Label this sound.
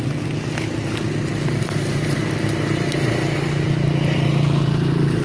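engine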